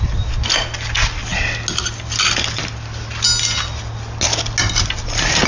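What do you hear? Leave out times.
Steel wrecking bar prying old bricks off a course bedded in hard 3-to-1 sand-cement mortar: irregular sharp clinks of steel on brick, scraping, and brick and mortar pieces breaking loose and clattering.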